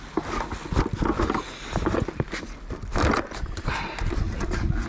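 Irregular scuffs, rustles and knocks from handling a fabric weigh bag and a freshly caught coalfish, loudest about three seconds in.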